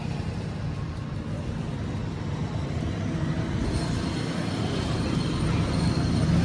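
Steady low background rumble, with a single faint click near the end.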